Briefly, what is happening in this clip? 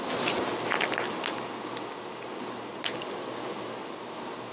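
Hands working yarn at the edge of a stuffed crochet cushion: faint scattered sharp clicks and ticks.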